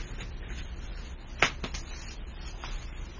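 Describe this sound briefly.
Cardstock being handled: a mounted card panel lifted off its card base and laid back down, sliding and tapping on the paper, with a few sharp clicks of card on card.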